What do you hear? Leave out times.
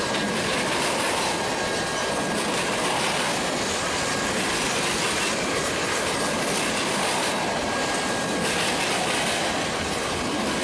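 Freight train tank cars rolling past close by: a steady rumble with the wheels clattering over the rail joints and crossing, and a thin high wheel squeal held faintly under the noise.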